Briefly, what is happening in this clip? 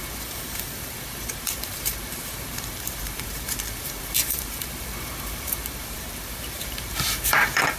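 Small plastic clicks and handling as a nylon zip tie is worked around a small circuit board.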